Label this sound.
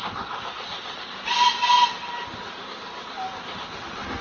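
steam locomotive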